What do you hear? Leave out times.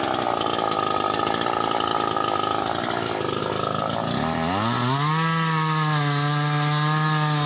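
Stihl 070 two-stroke chainsaw cutting through fallen tree limbs.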